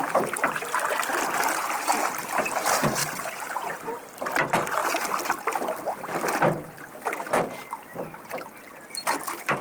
ruderboot, see, wasser, plätschern
Baden-Württemberg, Deutschland, European Union